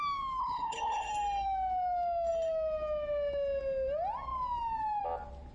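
Police siren wailing: a loud tone that glides slowly down in pitch for about four seconds, swoops back up once, and cuts off about five seconds in.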